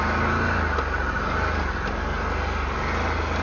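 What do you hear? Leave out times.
Can-Am Renegade 1000 XMR ATV's V-twin engine running at low speed under load on a muddy trail, its revs rising and falling several times as it pushes through mud and water puddles.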